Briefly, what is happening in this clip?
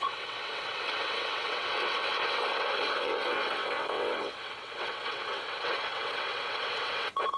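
Shortwave radio receiver being tuned across the bands.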